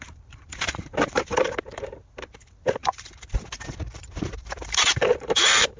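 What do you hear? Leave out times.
Small parts and tools handled at a workbench while parts are fitted to a clear plastic RC car body: scattered clicks and rustles.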